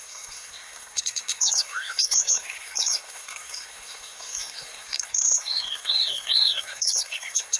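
Blue flycatcher (tledekan gunung) singing: a run of quick, high, clear notes with sharp upward strokes and arching slurs. The notes begin about a second in and come in short phrases.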